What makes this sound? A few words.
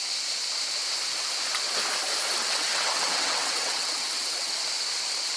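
sea waves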